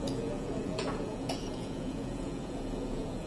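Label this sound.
dishes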